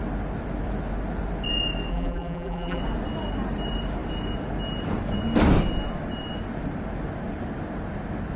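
Metro train door-closing warning: one high beep, then a quick run of about ten short high beeps, about three a second. Partway through the beeps the carriage's sliding doors slam shut with one loud bang, over the steady hum of the stopped train.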